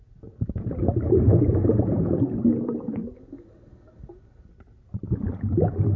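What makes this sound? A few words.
air bubbles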